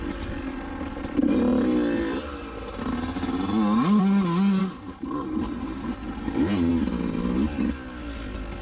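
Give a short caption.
Dirt bike engine revving up and down over and over as it is ridden through rough, muddy ground.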